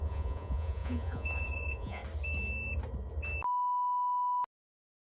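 Refrigerator door-open alarm beeping three times, about once a second, over a low hum. Then a loud, steady, lower-pitched bleep tone lasting about a second, cut off sharply into dead silence.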